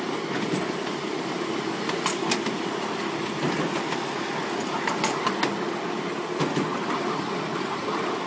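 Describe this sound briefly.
Miniature railway train running along its track, heard from aboard a ride-on passenger car: a steady rumble of wheels on rail with irregular sharp clicks as the wheels pass over rail joints.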